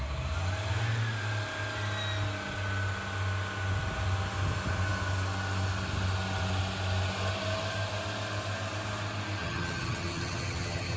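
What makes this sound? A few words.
train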